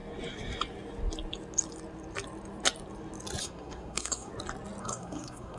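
A person chewing a soft burrito close to the microphone, with scattered wet mouth smacks and clicks every half second or so.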